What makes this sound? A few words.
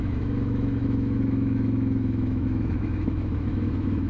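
motorcycle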